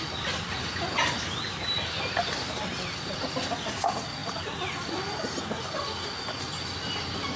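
A few separate taps of a kitchen knife slicing potato against a wooden chopping board, the loudest about three and a half seconds in.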